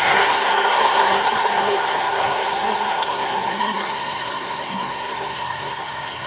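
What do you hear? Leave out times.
E-bike electric drive motor spinning the wheel with no load, a whirring whine.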